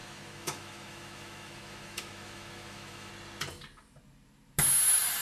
monheim, klappertorstr, fischräucherei - monheim, klappertorstr, fischräucherei, vakuum
bedienung der vakuum maschine zur fischverpackung
soundmap nrw - social ambiences - sound in public spaces - in & outdoor nearfield recordings
klappertorstr, fischräucherei weber